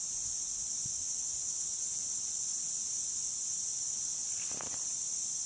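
Lawn sprinkler spray hissing steadily and high-pitched. A brief faint sound comes about four and a half seconds in.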